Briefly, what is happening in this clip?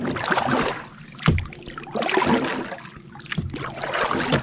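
Double-bladed kayak paddle strokes.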